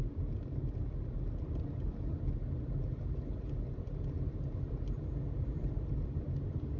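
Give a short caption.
Steady low rumble of a car driving, engine and tyre noise heard from inside the cabin.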